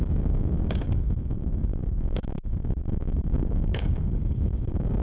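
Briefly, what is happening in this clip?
Wind rumbling on the microphone, loud and steady.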